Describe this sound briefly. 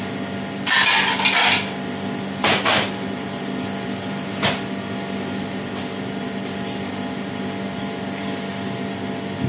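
Plates and kitchenware clinking and clattering as they are handled at a kitchen sink, in short bursts.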